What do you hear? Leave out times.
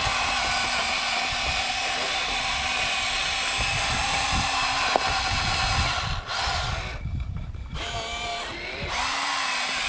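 Small electric motors and gearboxes of radio-controlled construction models whining steadily as they run.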